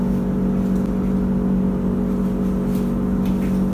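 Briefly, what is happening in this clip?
A steady low mechanical hum, as of a fan or appliance motor, with a few light knocks as baked loaves are set down on a wire cooling rack.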